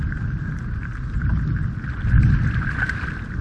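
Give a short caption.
Wind and water noise around a bass boat, a fluctuating low rumble, with a faint steady whine over it.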